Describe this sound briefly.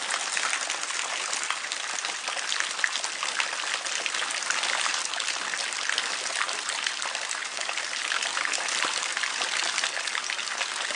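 Steady rain hissing and pattering on wet paving stones.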